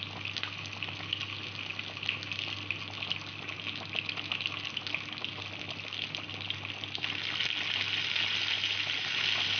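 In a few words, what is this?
boiling pot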